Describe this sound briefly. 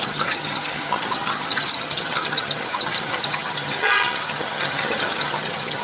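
Battered food deep-frying in a large pot of hot oil, hissing and crackling steadily.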